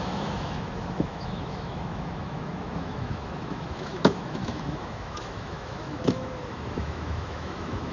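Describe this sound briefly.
Car driving slowly, a steady low engine and road rumble heard from inside the cabin.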